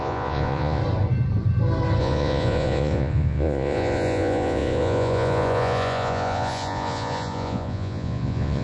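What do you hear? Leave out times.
A GE Dash 9 locomotive's Nathan K3LA air horn sounds three blasts for the grade crossing.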